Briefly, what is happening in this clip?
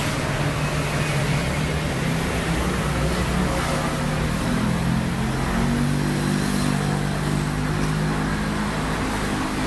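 Road traffic noise with a vehicle engine running close by.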